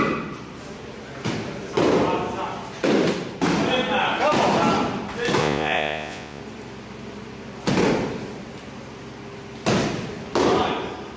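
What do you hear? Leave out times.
Padded soft-kit weapons striking padded shields and fighters in a sparring bout: about a dozen sharp thumps at an irregular pace, each echoing in the large hall.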